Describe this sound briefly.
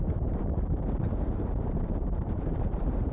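Heavy wind rush on the microphone over the steady low running of a Harley-Davidson Street Glide's V-twin engine at road speed.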